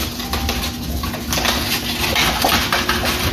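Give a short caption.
Several soft, brief rustles and scuffles: a crumpled paper ball being handled and dropped on a laminate floor while a small poodle puppy scampers around it.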